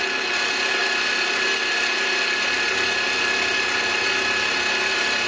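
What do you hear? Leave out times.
Manual milling machine running steadily with a steady whine from the spindle drive, while an end mill takes a light finishing pass along the side of an aluminum extrusion.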